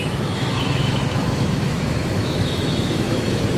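Road traffic noise: a loud, steady rumble of passing vehicles with no breaks.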